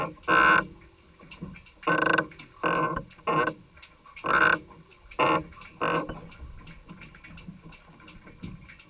Lithuania, Paluse, pontoon
contact microphone between the planks of a pontoon...strangely, it also has captured a voice of my 7 months old son:)